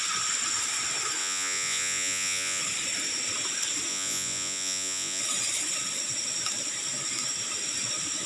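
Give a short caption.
Steady chorus of night insects, a continuous high-pitched hiss with several held tones.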